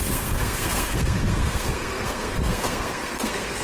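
Cloth and paper rustling as a cotton saree is folded and handled, with a few brief rustles near the start and about a second in, over an uneven low rumble.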